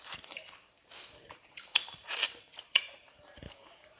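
Close-miked eating sounds: chewing and wet mouth clicks, with irregular sharp crackles, the loudest about two and three seconds in.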